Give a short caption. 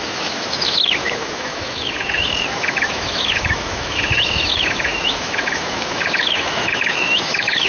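Swamp ambience.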